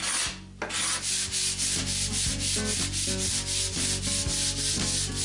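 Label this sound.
hand sanding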